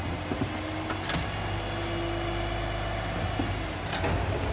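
A garbage truck's engine running steadily in the street, with a few knocks and rattles from a wheeled garbage bin being rolled out to the curb.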